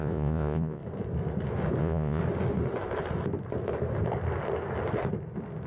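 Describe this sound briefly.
Distant aerial fireworks shells bursting: a string of bangs and booms over a low rumble.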